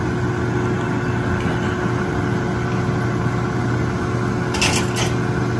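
Countertop air fryer running: a steady fan hum and whir while it cooks. A couple of short clicks about four and a half seconds in.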